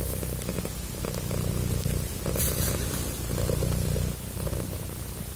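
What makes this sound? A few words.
cat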